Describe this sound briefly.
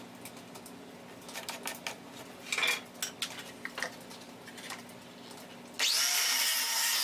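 Scattered knocks and clatter of wood and hand tools being handled.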